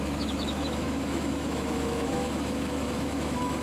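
Front-loader garbage truck's engine running steadily with a low hum as its hydraulic front forks lift a dumpster.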